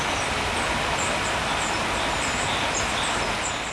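Outdoor ambience: a steady background hiss with small birds chirping repeatedly in short, high calls, fading out at the end.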